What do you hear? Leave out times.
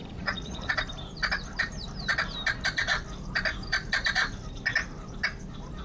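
Young male red-legged partridge calling from its decoy cage.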